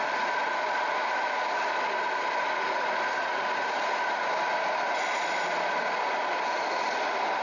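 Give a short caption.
Steady engine-like running sound with a constant whine, holding level throughout.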